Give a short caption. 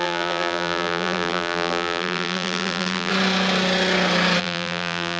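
John Deere utility tractor's diesel engine running at steady revs as it drives close past, towing the pulling sled back down the track.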